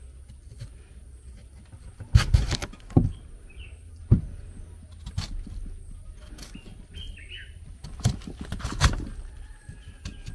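A few sharp knocks and clatters, a quick cluster about two seconds in and single ones later, with birds chirping briefly in the background.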